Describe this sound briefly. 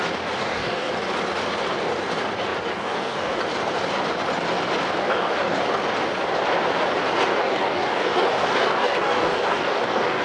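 Long freight train of open steel box wagons rolling past, a steady rumble with the wheels clattering over the rail joints.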